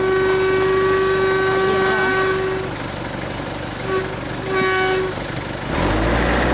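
Vehicle horn sounding a long steady blast, then two short toots. A loud low rumble begins near the end.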